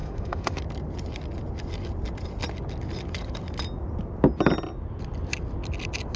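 Small metallic clicks and scrapes of hands and a tool working a wheel off an RC stadium truck, with a louder double knock about four seconds in.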